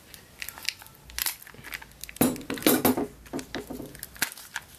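Shiny foil wrapper of a surprise chocolate egg crinkling as it is snipped with scissors and peeled off by hand, in an irregular run of crackles and small clicks.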